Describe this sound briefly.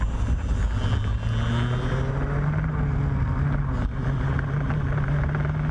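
Racing go-kart engine at full race pace, heard from on board: its pitch climbs as the kart accelerates, holds high on the straights and drops as it slows into corners, several times over.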